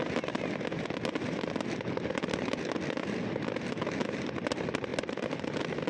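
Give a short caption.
Fireworks going off in rapid succession.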